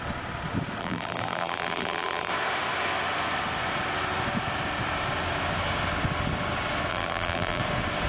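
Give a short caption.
Kubota DC70 combine harvester's diesel engine running under load as the tracked machine crawls off a small ferry boat over the ramp onto the bank.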